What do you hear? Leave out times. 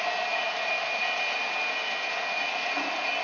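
O-gauge model diesel locomotives and freight cars running on three-rail track: a steady rolling rumble of wheels on rail with a steady motor whine over it.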